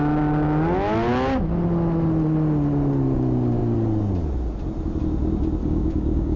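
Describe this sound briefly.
Kawasaki Z900's 948 cc inline-four accelerating hard.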